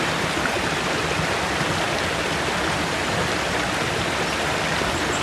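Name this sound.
stream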